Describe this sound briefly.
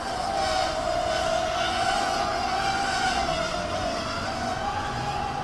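Small X6 toy quadcopter hovering: its motors and propellers give a steady whine whose pitch wavers up and down a little as the throttle is worked.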